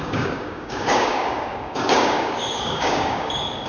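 Squash rally: a quick series of hard hits as the ball is struck by rackets and smacks off the court walls, each one echoing in the enclosed court. High squeaks of court shoes on the wooden floor join in during the second half.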